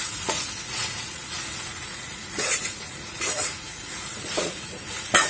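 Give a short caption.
Chopped coriander and tomatoes sizzling in oil in a stainless steel kadhai with a steady hiss.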